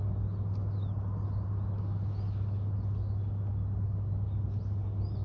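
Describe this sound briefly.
Outdoor ambience: a steady low hum, with faint scattered bird chirps over it.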